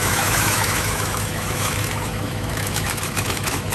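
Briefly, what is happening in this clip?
Water bubbling and sloshing in a plastic tub from an aerator airstone, with a steady low hum underneath.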